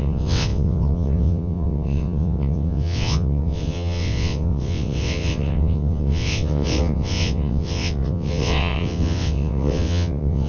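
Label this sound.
hair brush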